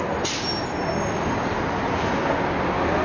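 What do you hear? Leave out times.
City transit buses driving past at close range, their engines and drivelines running over steady traffic noise.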